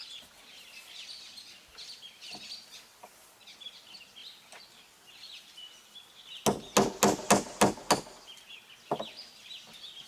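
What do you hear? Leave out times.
Hammer striking nails down through corrugated roofing sheets into a bamboo frame.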